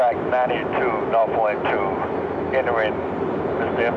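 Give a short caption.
Steady, even rumble of a large vehicle running past.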